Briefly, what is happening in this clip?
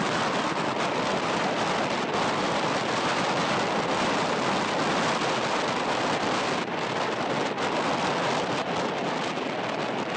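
Steady, loud rush of wind over the microphone at riding speed, mixed with the roll of longboard wheels on asphalt.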